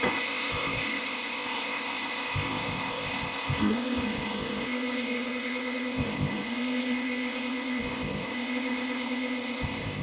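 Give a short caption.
Hydraulic press running with a steady, high motor-and-pump whine as its guillotine blade is forced down through a D-size battery, with a few sharp cracks from the battery casing giving way.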